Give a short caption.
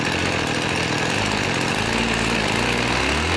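Husqvarna 50 Rancher two-stroke chainsaw engine running steadily at high revs on choke.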